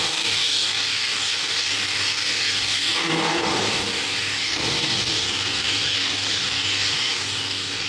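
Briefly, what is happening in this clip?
Uncooked rice poured into a pressure cooker of hot frying vegetables and masala. A rush of sizzling comes as the grains land.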